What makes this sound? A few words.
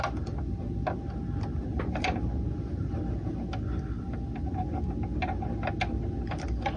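model parts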